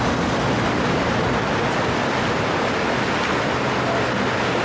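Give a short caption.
River water rushing steadily past rocks, an even, unbroken wash of noise.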